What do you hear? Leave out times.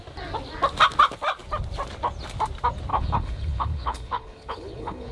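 Chicken clucking.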